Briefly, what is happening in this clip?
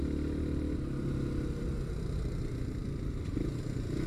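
Motorcycle engine running while riding along a road.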